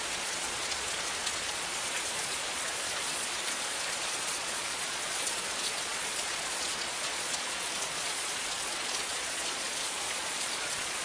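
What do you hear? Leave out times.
Steady rainfall: an even hiss with scattered sharper hits of single drops.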